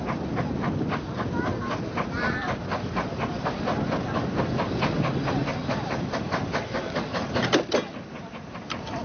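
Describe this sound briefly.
Small narrow-gauge steam locomotive and its carriages running past.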